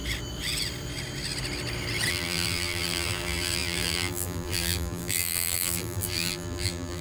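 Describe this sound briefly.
Axial SCX24 micro RC crawler's small electric motor and drivetrain gears whining in irregular, high-pitched spurts as it is throttled over rocks and logs.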